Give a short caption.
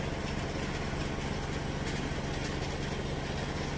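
Small engine of a belt-driven water well drilling rig running steadily under load.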